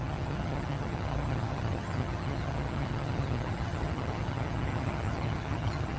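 Steady outdoor background noise: a low, even rumble with no speech, and a few faint high chirps scattered through it.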